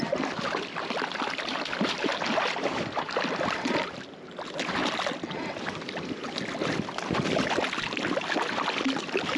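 A hooked trout splashing and thrashing at the water's surface while being played in on a spinning rod, a dense run of irregular splashes with a brief lull about four and a half seconds in.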